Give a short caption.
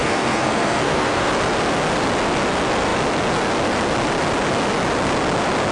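Loud, steady hiss of radio static with no motor sound, typical of an analog FPV video receiver's audio channel.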